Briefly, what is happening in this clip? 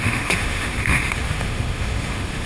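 Small lake waves lapping and splashing around shoreline rocks.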